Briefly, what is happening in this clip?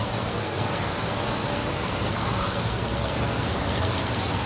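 Wood crickets (Nemobius sylvestris) singing in chorus: one steady, high-pitched note that never breaks, over a faint low hum.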